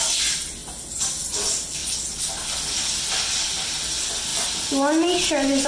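Soft rustling of yarn being handled and tied by fingers, a faint hiss with a few light rustles; a woman starts speaking near the end.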